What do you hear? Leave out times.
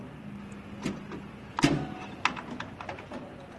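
Hands handling power-supply cables and plastic connectors inside a desktop PC's steel case: scattered sharp clicks and knocks.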